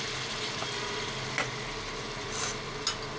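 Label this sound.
cooking pan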